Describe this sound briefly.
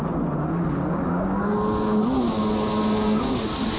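Racing snowmobile engines running at high revs on the water.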